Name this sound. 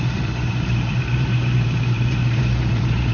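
combine harvester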